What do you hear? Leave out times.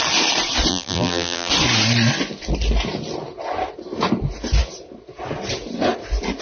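Clear plastic packaging wrap crinkling and tearing in irregular bursts as a package is unwrapped by hand.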